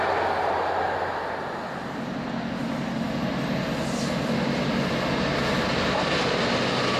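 An approaching Class 66 diesel freight locomotive's two-stroke V12 engine drone, growing louder after a dip about one and a half seconds in as the train nears and draws level.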